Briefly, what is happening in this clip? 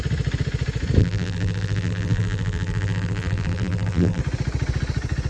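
Motorcycle engine idling steadily, with a fast, even thumping pulse and a couple of faint knocks along the way.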